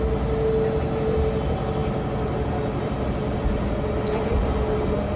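Inside a 2001 Mercedes-Benz O405NH bus under way: low engine and driveline rumble with a steady gear whine from the hub-reduction axle and ZF automatic gearbox, which fades out partway through and comes back briefly.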